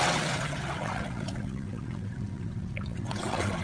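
A swimmer's headfirst surface dive in a lake: a splash right at the start as he goes under, fading within about a second into soft sloshing water.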